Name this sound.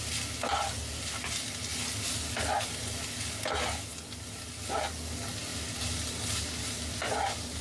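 spatula stirring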